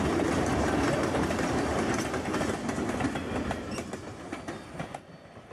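Freight train of tank cars rolling past close by, steel wheels clicking over the rail joints with a steady rumble. The sound fades out about four and a half seconds in.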